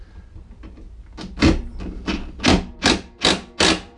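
DeWalt cordless impact driver hammering at an 8 mm axle bolt on a lawnmower deck in short, even bursts, about two or three a second, starting about one and a half seconds in.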